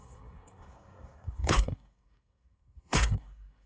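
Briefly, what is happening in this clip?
Three shotgun shots from semi-automatic shotguns.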